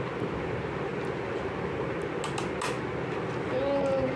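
A few sharp clicks and light knocks of plastic and metal tricycle handle parts being handled and fitted by hand, the loudest about three seconds in, over a steady faint room hum.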